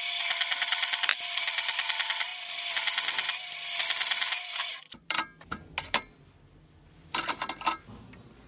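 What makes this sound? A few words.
power tool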